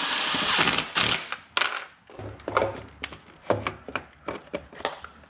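Hands working on the engine's intake manifold: a loud rustle for about a second and a half, then a run of irregular small clicks and knocks of parts being handled and seated.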